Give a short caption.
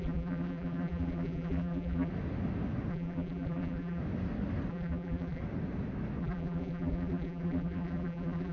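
BNSF freight train's cars rolling past over a grade crossing.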